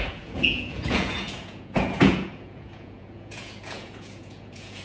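A kitchen fridge door being opened, with a few knocks and clunks as things are shifted about inside; the loudest clunk comes about two seconds in, then quieter rummaging.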